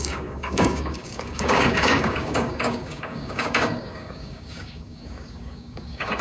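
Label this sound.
cage rattle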